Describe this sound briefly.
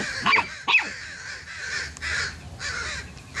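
A group of crows cawing over and over, many calls overlapping without a break: alarm calls raised over a downed crow.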